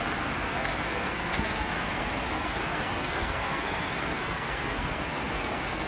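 Steady background din of a busy exhibition hall, an even wash of noise with faint distant voices and a few light clicks.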